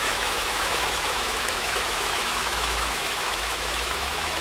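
Creek water running over rocks: a steady, even rush of flowing water.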